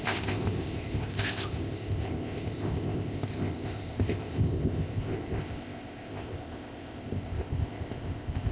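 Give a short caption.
Kintetsu 22000/22600-series electric limited express train passing close by, its wheels running loudly over the rails.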